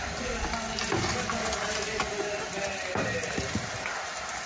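Roasted potatoes sizzling on a hot foil-lined oven tray. Scattered light clicks and scrapes come through as a wooden spatula turns them, with a sharper click about a second in and another about three seconds in.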